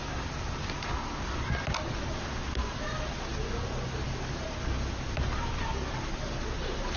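Computer mouse clicks: a few sharp, separate clicks a second or more apart, the loudest about two and a half seconds in, over a low steady hum.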